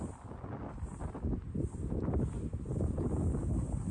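Wind buffeting the microphone as a low, gusting rumble, loudest about halfway through.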